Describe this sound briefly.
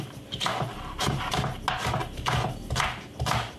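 Kitchen knife chopping spring onion on a cutting board.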